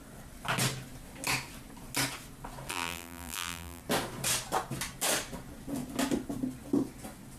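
About a dozen sharp clicks and knocks, spaced roughly half a second to a second apart. They come from metal trading-card tins and a boxed card being handled, opened and set down on a glass counter.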